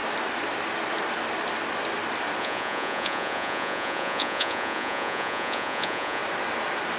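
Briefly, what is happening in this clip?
Small plastic clicks and taps from a plastic action figure being handled while a sword piece is worked onto a peg on its back: about ten short, faint clicks at irregular intervals over a low steady hiss.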